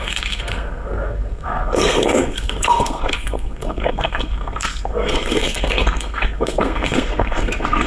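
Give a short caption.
Shells of cooked fertilized eggs (huozhuzi) cracking and crackling as they are broken and peeled by hand: a dense, irregular run of sharp cracks and crinkles.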